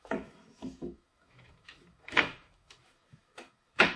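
Plywood seat slats knocking against the chair frame as they are set down onto the leg tenons. There are a few light wooden knocks, the two loudest about midway and near the end.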